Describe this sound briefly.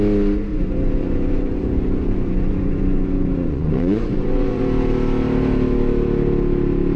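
Hyundai Genesis Coupe's 3.8-litre V6, straight-piped with J2 headers and a CNT catback, heard from inside the cabin while driving. The engine note climbs slowly in pitch as the car pulls through the gears and drops back at each of a few gear changes.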